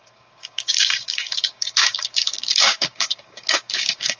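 Foil wrapper of a baseball card pack being torn open and crinkled by hand: a run of crackling rustles starting about a second in, loudest near the middle.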